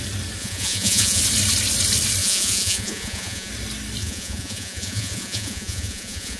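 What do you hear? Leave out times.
Kitchen faucet running a steady stream into a stainless steel sink while shampoo is washed through hair under it. The rush of water drops and rises in level several times.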